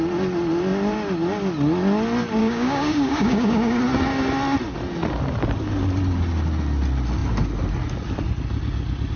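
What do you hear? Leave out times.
Motor vehicle engine running hard under a heavy rushing noise.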